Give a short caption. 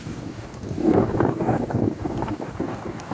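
City street traffic noise.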